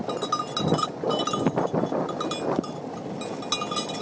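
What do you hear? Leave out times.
A husky team pulling an ATV along a dirt track.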